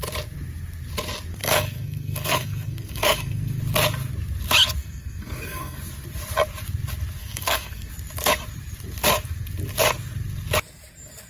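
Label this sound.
knife chopping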